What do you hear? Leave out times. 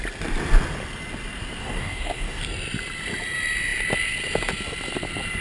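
Muffled underwater water noise picked up by a submerged GoPro in its waterproof housing: a low, steady rumble and sloshing of moving water.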